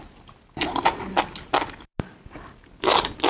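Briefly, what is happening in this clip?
Close-up mouth sounds of someone eating enoki mushrooms in spicy broth.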